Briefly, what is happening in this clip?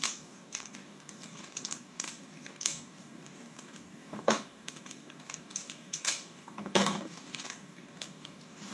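Small plastic parts bags crinkling and tiny shock-kit parts clicking as they are handled, in irregular bursts.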